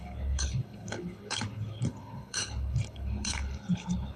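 A metal spoon stirring a wet mixture of grated potato and egg in a glass bowl, clinking against the glass about twice a second.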